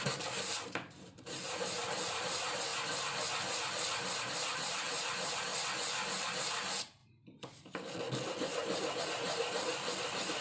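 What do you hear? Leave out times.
Hand sanding of an angsana (sono kembang) wood block with a small piece of cloth-backed sandpaper: continuous scratchy rubbing during finish sanding.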